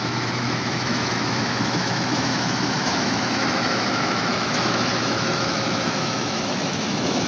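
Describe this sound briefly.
Combine harvester running steadily as it cuts standing wheat.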